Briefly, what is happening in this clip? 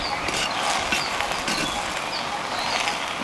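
Gongura leaves sizzling in a pot over a wood fire.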